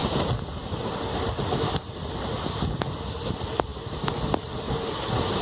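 Wind rushing over the microphone from the open door of a moving passenger train, mixed with the train's running noise. Several sharp clicks come in the middle of it.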